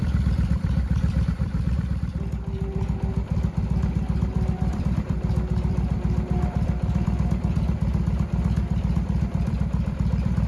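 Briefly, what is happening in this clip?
Honda Steed 400's V-twin engine catching on the electric starter and idling steadily through aftermarket slash-cut mufflers.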